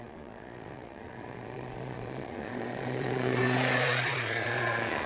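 Farm tractor pulling a loaded silage wagon approaching along the road and passing close by: its engine drone and tyre noise grow louder to a peak about three and a half to four and a half seconds in, the pitch dropping as it goes past. Near the end the sound changes abruptly to a different engine.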